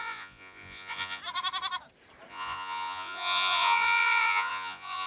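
A large flock of young, roughly four-month-old lambs and kids bleating, with several wavering calls overlapping. The loudest calls come about four seconds in.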